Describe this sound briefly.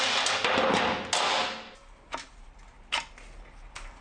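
Front axle nut and bolt of a mini bike being loosened with wrenches.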